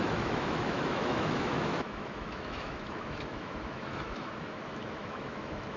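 Steady rush of river water, dropping sharply in level about two seconds in.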